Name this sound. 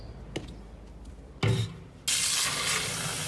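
water tap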